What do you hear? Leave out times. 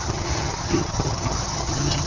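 Corded electric impact wrench running on the lower shock-fork bolt of a coilover, breaking it loose.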